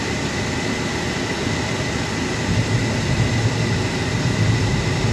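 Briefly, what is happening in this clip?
Steady road and engine noise heard inside a moving car's cabin, a low rumble under a hiss, with a thin steady high whine.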